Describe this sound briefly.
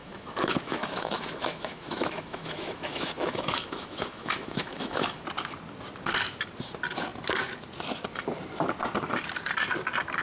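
Cardboard toy packaging and a plastic toy engine being handled: scattered clicks, scrapes and rustles.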